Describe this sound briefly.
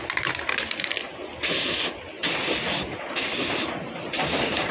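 Aerosol can of Slip Plate dry-film graphite lubricant spraying onto a steel engine-stand mounting head. It gives many short puffs in quick succession.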